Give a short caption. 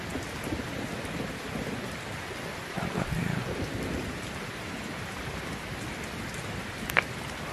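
Steady rain ambience.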